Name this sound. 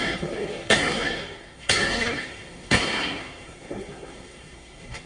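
hammer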